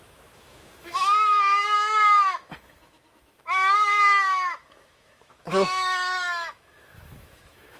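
Young Boer goats bleating: three long bleats, each about a second, spaced roughly a second apart.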